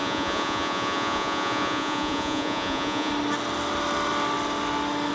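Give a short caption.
Table-mounted wood router running steadily at full speed with a steady whine, trimming the sharp corners of an ABS plastic bracket to a radius guided by a template.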